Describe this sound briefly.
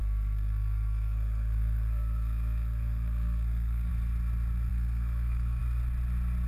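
Kawasaki W650's air-cooled parallel-twin engine running steadily on the move.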